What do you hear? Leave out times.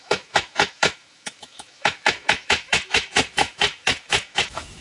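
A knife chopping food on a cutting board: a few scattered strokes.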